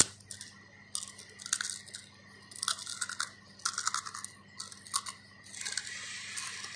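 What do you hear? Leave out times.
Crispy deep-fried pork skin being bitten and chewed close to the mouth.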